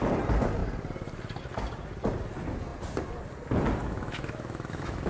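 Low, steady engine rumble under a run of about ten irregular knocks and thuds, the sound of demolition work on concrete houses.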